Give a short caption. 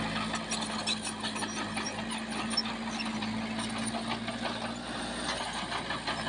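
Heavy diesel earthmoving machinery running steadily under load, with light clatter over the engine.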